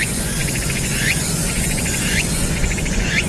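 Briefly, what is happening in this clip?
A chorus of insects calling in rapid, high-pitched pulses, with a low rumble of wind on the microphone underneath.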